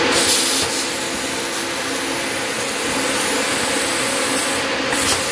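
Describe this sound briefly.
CNC plasma cutting table running.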